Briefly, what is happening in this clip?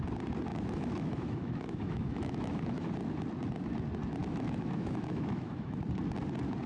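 Dense barrage of aerial firework shells from a professional display, bursting in rapid succession so the bangs and crackles run together into a steady roar with no pauses.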